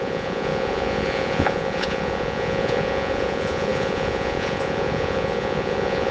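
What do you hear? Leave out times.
Steady machine-like hum with a faint held tone throughout.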